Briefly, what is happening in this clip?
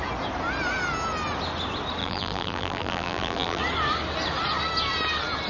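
Birds chirping and singing, many short curved calls, over a steady low outdoor background rumble.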